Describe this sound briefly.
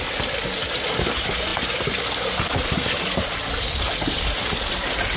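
Water trickling and pouring steadily.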